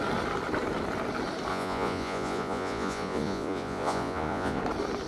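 Steady rushing noise from an electric mountain bike riding fast over a dirt woodland track, with tyres rolling on the ground and wind on a handlebar-mounted microphone. A few small rattles and one sharper knock come about four seconds in as it goes over bumps.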